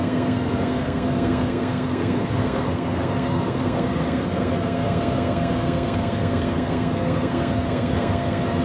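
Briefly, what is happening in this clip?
Helicopter in flight heard from inside the cockpit: a loud, steady mix of engine and rotor noise, an even hiss over a constant low hum, with no change in pace.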